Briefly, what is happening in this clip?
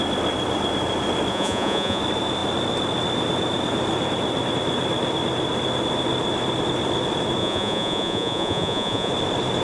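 Freight train rolling slowly through the yard, its wheels giving one long, steady, high-pitched squeal on the rails over a low diesel hum.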